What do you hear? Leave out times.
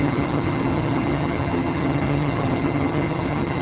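Steady room tone: an even hum and hiss with a constant low-pitched tone running underneath.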